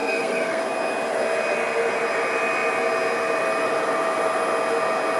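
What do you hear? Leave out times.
Kirby vacuum cleaner in blow mode, pushing air through its hose into a paper vacuum bag.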